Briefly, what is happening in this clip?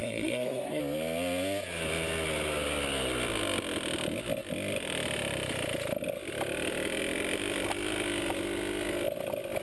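Dirt bike engine under load on a trail, its pitch rising and falling over and over as the throttle is opened and closed and the gears change.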